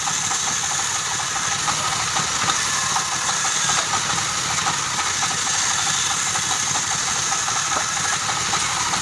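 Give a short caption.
Band saw running steadily while its blade cuts a thick wooden board along a curved line.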